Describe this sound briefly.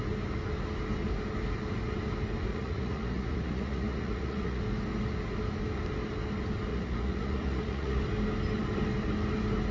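Steady drone of an airliner cabin on the ground.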